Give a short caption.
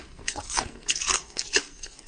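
Chunks of ice being bitten and chewed in the mouth: a dense, continuous run of sharp, rapid crunches.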